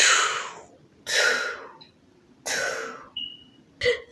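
Three heavy, breathy exhalations about a second and a half apart, each trailing off.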